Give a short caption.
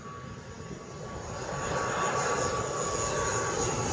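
ATR 72-600 turboprop airliner flying past low on landing approach, its two Pratt & Whitney PW127 engines and propellers running.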